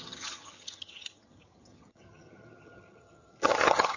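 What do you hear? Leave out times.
Car tyre rolling over and crushing plastic objects: several separate bursts of crunching and crackling.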